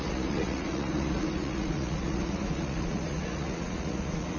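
Intercity bus engine idling, a steady hum with no change in pitch.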